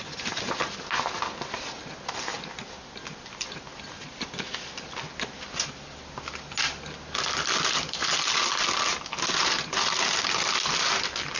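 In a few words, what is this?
plastic bag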